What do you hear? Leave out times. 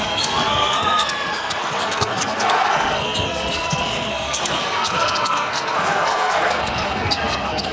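Live basketball game sound: a ball bouncing and sneakers squeaking on a hardwood court, over steady arena crowd noise.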